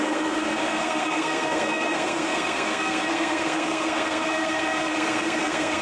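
Lower stage weapons elevator machinery running aboard an aircraft carrier: a loud, steady electric hum and whine with several held tones, starting just after the beginning. The elevator's door slides open during it.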